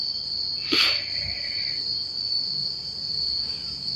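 A steady high-pitched trill runs throughout, with one short sharp knock about half a second in.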